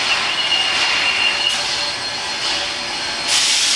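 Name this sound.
steam locomotive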